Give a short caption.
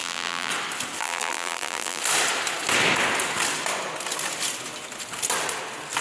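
Blunt steel weapons striking steel plate armour and each other in buhurt sparring.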